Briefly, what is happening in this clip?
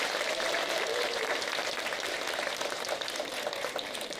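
Audience applauding, many hands clapping, the applause gradually fading away.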